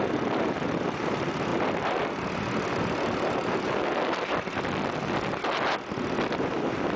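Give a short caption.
Wind rushing over the microphone on a moving motorbike, with the bike's small engine running underneath.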